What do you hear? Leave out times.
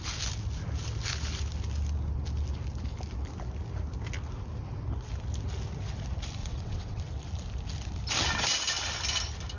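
A dog barking: a quick run of four short barks.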